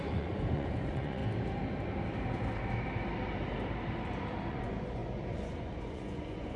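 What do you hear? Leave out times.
Singapore Circle Line MRT train running through a tunnel, heard from inside the carriage: a steady low rumble of wheels and running gear that slowly grows quieter.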